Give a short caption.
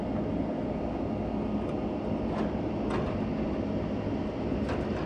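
Plasma cutter torch on a CNC table cutting aluminum diamond-tread plate.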